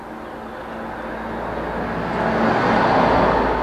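A passing vehicle: a broad noise that swells to a peak about three seconds in, then starts to fade.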